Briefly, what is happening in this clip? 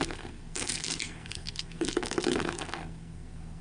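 Eight small translucent plastic six-sided dice clattering as they are scooped up, rattled in the hand and tumbled onto a paperback book cover, over and over.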